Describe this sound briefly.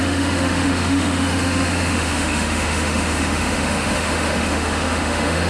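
Heavy farm tractor's diesel engine running steadily at low revs.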